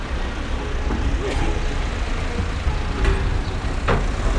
Berlin: Vermessungspunkt Friedelstraße / Maybachufer - Klangvermessung Kreuzkölln ::: 29.05.2012 ::: 13:09
Berlin, Germany, 29 May 2012, 13:09